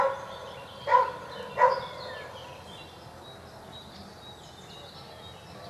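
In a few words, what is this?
dog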